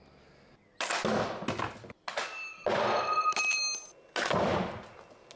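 Slingshot shots of a 2.2-pound Cold Steel spear into a wooden wall: about five sharp bangs and thuds, one near the middle followed by a metallic ring that lasts about a second.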